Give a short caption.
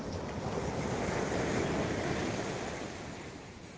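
Ocean surf.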